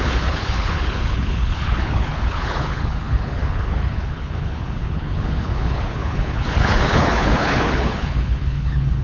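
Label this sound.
ocean waves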